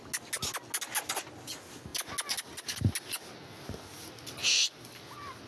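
A plastic poultry drinker being set on its base and handled, giving a run of quick clicks and light knocks, with a few short chirps from the chickens crowding it. A brief hiss comes about three-quarters of the way through.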